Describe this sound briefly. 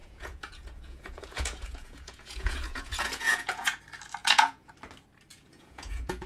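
Handling noise from a Hacker Aviemore transistor radio as the speaker wires are pulled off and the metal-framed chassis is lifted out of its cabinet and set down on a silicone mat.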